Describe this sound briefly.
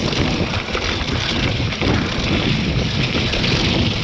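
Wind buffeting the camera microphone on a mountain bike descending a dirt trail, with tyre noise and frequent knocks and rattles from the bike over rough ground.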